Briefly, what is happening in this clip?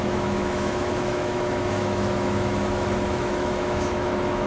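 Steady hum and hiss with several fixed tones, unchanging throughout: room noise.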